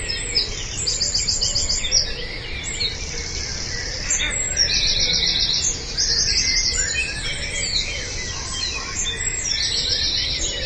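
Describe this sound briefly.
Birds chirping, with many short calls and repeated fast pulsing trills, over a faint steady hiss of outdoor ambience.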